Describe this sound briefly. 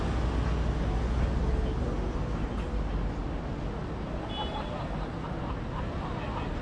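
City street traffic noise.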